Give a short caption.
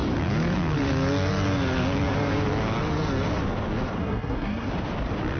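KTM 250 two-stroke motocross bike's engine running under hard throttle, its note climbing and falling again and again as the rider accelerates, shifts and rolls off around the track.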